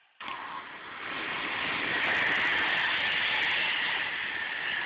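Passenger train running past close by: a loud, steady rushing noise of wheels on rail and moving air. It starts abruptly about half a second in and peaks in the middle.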